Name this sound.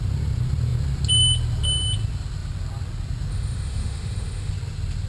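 motorcycle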